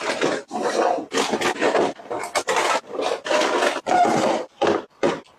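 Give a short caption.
Snack packaging being handled and set into a plastic storage drawer: crinkling wrappers and plastic cups tapping against the drawer and each other, in quick irregular bursts.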